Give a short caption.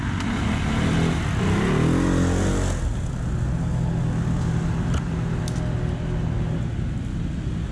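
All-terrain vehicle (ATV) engines running steadily.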